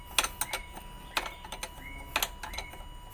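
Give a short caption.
Isuzu 10PE1 V10 diesel being cranked on the starter without firing.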